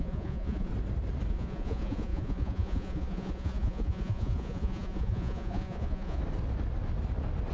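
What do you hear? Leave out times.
Freight cars rolling past at close range: a steady low rumble of steel wheels on rail, with frequent sharp clicks and knocks.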